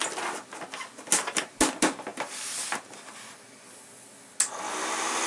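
Hard plastic clicks and knocks as the lid and stacked trays of an Oster food dehydrator are fitted and pressed down, then about four and a half seconds in the dehydrator's fan starts and runs with a steady whirring hum.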